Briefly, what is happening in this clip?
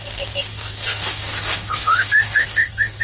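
Chickens clucking and squawking.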